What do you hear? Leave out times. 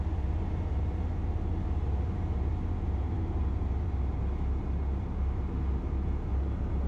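Diesel engines of a line of LiuGong single-drum road rollers running as the machines drive past in convoy: a steady, heavy low rumble.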